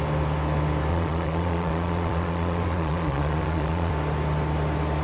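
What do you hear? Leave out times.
Outdoor unit of a 2019 American Standard Odyssey commercial heat pump running steadily in cooling mode, its compressor and condenser fans making a constant hum with a faint steady high tone over the rush of air.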